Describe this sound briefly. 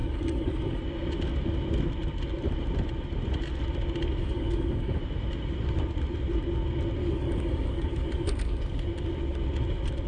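Steady wind and road rumble from riding a bicycle along a street, with a constant hum and a few small ticks.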